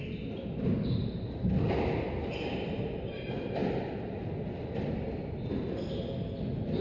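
Squash rally: the ball smacked by rackets and hitting the court walls, several sharp hits a second or so apart, with footsteps on the wooden court floor.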